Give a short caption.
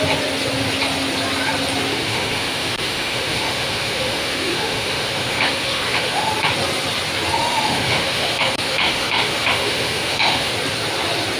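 Diced boneless chicken sizzling in oil in a frying pan over a high gas flame: a steady hiss.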